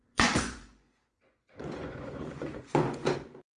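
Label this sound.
staple gun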